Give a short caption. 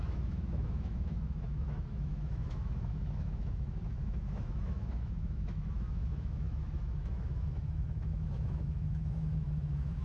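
Steady low rumble of a vehicle engine running.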